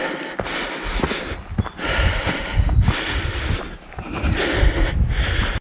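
A hiker breathing hard while climbing a steep path, breaths rising and falling about once a second, with light clicking footsteps on the trail.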